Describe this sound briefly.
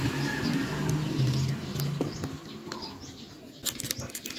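Thin plastic film and tape on a phone's flex cables crinkling and rustling under the fingers.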